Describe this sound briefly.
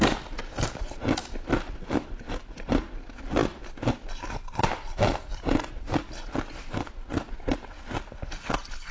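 Close-miked biting and chewing of finely crushed ice packed into a lump.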